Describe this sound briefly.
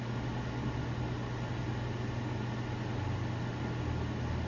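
A steady low hum with a faint hiss over it, unchanging throughout, with no other events.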